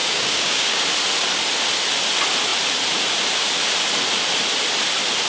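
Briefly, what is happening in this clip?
Steady rush of a rocky stream or small waterfall flowing.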